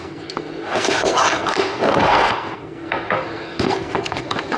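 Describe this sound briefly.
Plastic shrink wrap being slit with a blade and pulled off a cardboard card box, crinkling and rustling in irregular bursts, with cardboard and a metal tin handled between them.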